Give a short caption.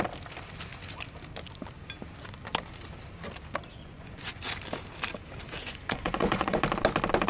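Cleaver chopping whole prawns on a wooden chopping block: runs of rapid, sharp strikes.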